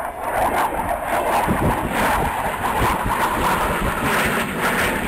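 Fighter jet's engine noise during a display pass: a loud, crackling rush that builds over the first second and then holds.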